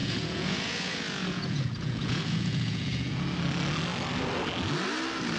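Motorcycle engine revving hard in a chase, its pitch swinging up and down several times, with a quick rise and fall near the end.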